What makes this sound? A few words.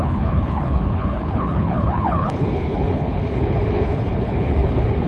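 siren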